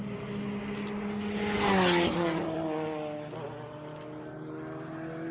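A race car's engine approaching and passing at speed on the straight. It gets louder to a peak about two seconds in, where the pitch drops as it goes by, then keeps running steadily as it moves away.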